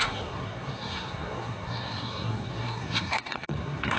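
Metal roof brackets and tools clinking and knocking as they are handled, with a few sharp knocks about three and a half seconds in, over a steady low hum.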